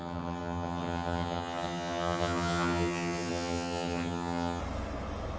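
A white minibus driving past on a wet road. The tyre and engine noise swells to a peak about halfway through, then fades as it moves away.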